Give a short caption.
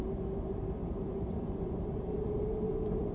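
Steady cabin noise inside an Airbus A330-300 taxiing on its Rolls-Royce Trent 700 engines at idle.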